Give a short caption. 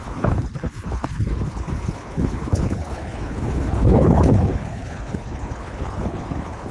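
Gusty wind buffeting the phone's microphone, a rough low rumble that comes and goes.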